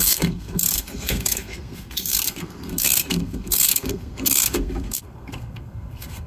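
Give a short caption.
Socket ratchet clicking in quick runs as two 12 mm bolts holding a bracket are backed out.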